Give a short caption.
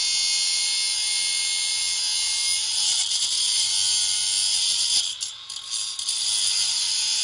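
Cordless cut-off tool with a small abrasive wheel grinding through a steel coil spring.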